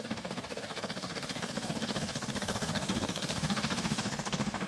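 Steam train crossing a viaduct: a steady rumble with a fast, even throbbing.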